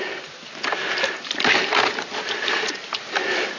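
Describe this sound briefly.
Footsteps through wet brush and undergrowth in a steady walking rhythm, with sharp snaps of sticks breaking underfoot.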